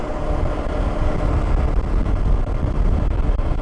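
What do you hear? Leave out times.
Motorcycle engine running steadily at road speed, with a low rumble of wind noise.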